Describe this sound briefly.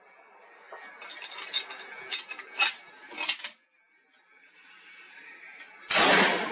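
Sharp metallic clicks of a bolt-action rifle being worked.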